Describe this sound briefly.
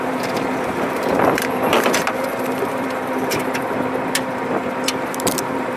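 A steady machine hum with a constant tone, over a rushing background.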